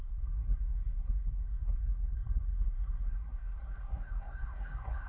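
An emergency-vehicle siren wailing in quick rising-and-falling sweeps, about three a second, growing louder toward the end, over a loud deep rumble.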